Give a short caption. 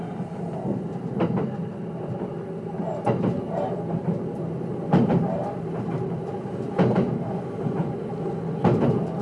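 Interior running sound of a Kintetsu 22600 series train with Mitsubishi IGBT-VVVF traction.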